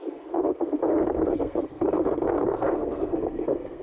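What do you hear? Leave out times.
JCB 3CX backhoe loader running with a steady droning hum as its bucket digs a pit in stony soil.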